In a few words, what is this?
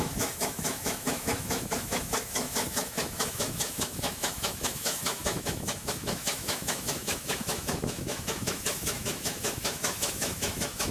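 steam locomotive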